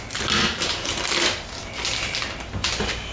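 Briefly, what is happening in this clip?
A plastic bag of venison being slit open with a knife and handled.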